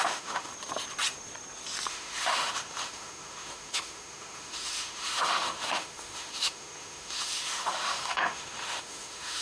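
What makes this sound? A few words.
book pages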